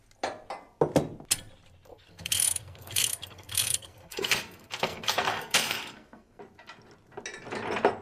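Tie-downs being undone on a flatbed trailer: a ratchet strap's handle clicking through its pawl as the strap is released, then a steel tie-down chain rattling and clanking as it is lifted off the deck. Uneven clicks and short metallic rattles.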